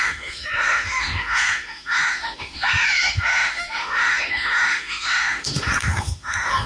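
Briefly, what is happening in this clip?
Crows cawing over and over, several calls overlapping.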